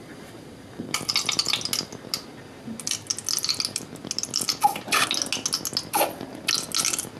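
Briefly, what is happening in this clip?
Thick barbecue dip sauce spurting and squelching out of a bottle into a small ceramic bowl in irregular spurts.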